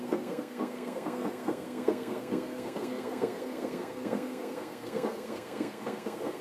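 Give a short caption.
Waveforce 14 kg top-loading washing machine agitating a load of jeans in soapy water: a steady motor hum under water swishing and many small splashes.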